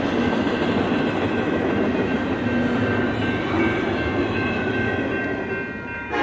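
Train running with a steady rumble. About five and a half seconds in, the locomotive's air horn suddenly starts sounding a loud, steady multi-note chord.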